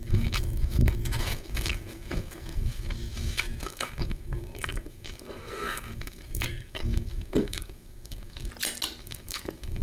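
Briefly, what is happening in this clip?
Close-miked chewing of rotisserie chicken.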